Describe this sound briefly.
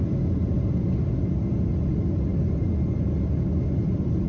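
Boeing 767-300's jet engines heard from inside the cabin over the wing.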